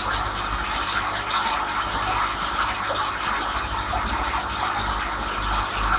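Aquarium water circulation: a steady trickling, bubbling wash of the filter's water with a low hum underneath and faint scattered drip-like ticks.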